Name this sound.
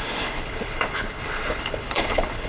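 bolt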